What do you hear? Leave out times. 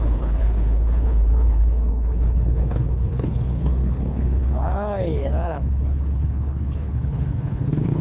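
Motorcycle and tricycle traffic in a busy street.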